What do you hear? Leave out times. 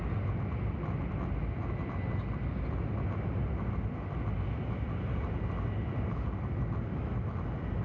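Cabin noise inside a Taiwan High Speed Rail 700T trainset running between stations: a steady, even rumble of wheels on rail and air rushing past the car body, with a faint high-pitched whine in the background.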